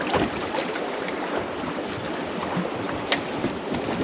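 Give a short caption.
Wind on the microphone and water lapping against the hull of a small drifting boat, with scattered small knocks and clicks.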